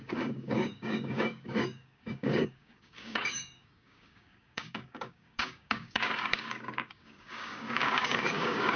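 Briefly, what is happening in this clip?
Metalworking on square steel tube, in several short cuts.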